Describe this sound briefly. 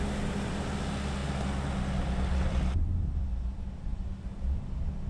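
Nissan Navara ute driving up a loose gravel track and away, its engine and tyres on the stones heard over a steady low rumble.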